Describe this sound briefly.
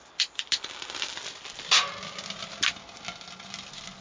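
Scattered clicks, knocks and short rustling bursts as wood is loaded into a small stainless-steel camping wood stove, over a faint steady low hum.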